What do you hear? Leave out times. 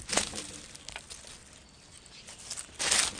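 Water running and splashing as bunches of fresh herbs are rinsed over a metal pot.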